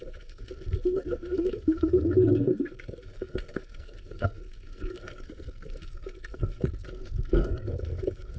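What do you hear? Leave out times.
Water sloshing and gurgling, muffled and irregular, with a few sharp knocks.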